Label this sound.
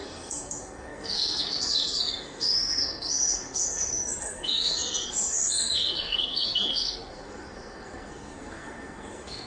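songbird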